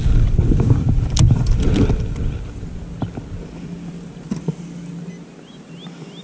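Rumbling handling and wind noise from a baitcasting rod and reel being cast, with a sharp click about a second in. After that it goes quieter, with a steady low hum, and near the end a bird calls a run of short rising chirps, about three a second.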